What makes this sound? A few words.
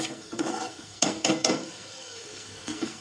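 ladle stirring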